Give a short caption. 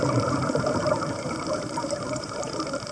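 Scuba diver breathing through a regulator, heard underwater.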